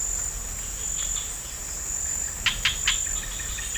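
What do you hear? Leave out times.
Steady high-pitched drone of insects.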